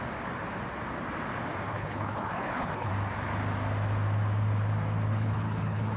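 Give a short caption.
Steady background traffic noise outdoors.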